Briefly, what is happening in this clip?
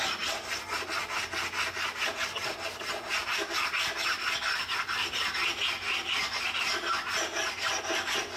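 A wet flat stone rubbed back and forth on the rusty metal face of a rotary table, stoning off rust and burrs.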